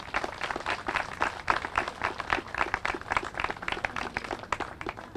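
Audience applauding: many hands clapping in a dense, continuous patter.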